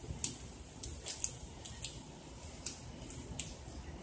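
A squirrel gnawing through an acorn shell: irregular crisp clicks, about a dozen, over a low rumble.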